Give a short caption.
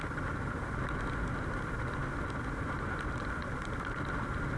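Suzuki XF650 Freewind's single-cylinder engine running while cruising at moderate speed, mixed with steady wind and road noise, picked up by a chest-mounted action camera's built-in microphone.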